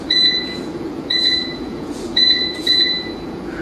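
Touch-key beeps from a Crown Xavier 5.6 kW hybrid solar inverter's control panel as its buttons are pressed to step through the settings menu. There are four short high beeps, the last two close together and the last one ringing a little longer, over a steady low hum.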